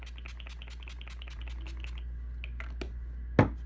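Mario Badescu rose water facial spray pumped in a fast run of short spritzes, about seven a second, for roughly two seconds. A few lighter clicks follow, then a single sharp knock, the loudest sound, near the end.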